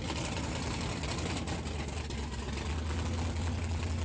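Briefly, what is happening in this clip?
Fox-body Ford Mustang drag car's engine running at a low, steady idle.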